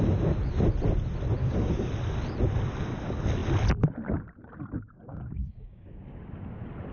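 Surf and wind rushing over a board-mounted action camera as a surfboard rides a wave. A little over three and a half seconds in, the sound turns suddenly muffled as the camera goes underwater. After that comes a softer, duller wash of sea water around the board.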